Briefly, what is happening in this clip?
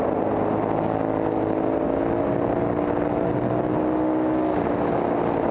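Horvath Guzzi racing motorcycle's Moto Guzzi V-twin engine at full throttle on track.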